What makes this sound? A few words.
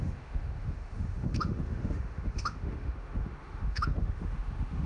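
chipmunk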